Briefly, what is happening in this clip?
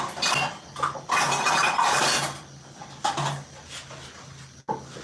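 Small hard objects being handled close to the microphone.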